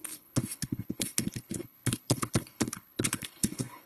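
Typing on a computer keyboard: a run of quick, irregular keystrokes with a couple of short pauses.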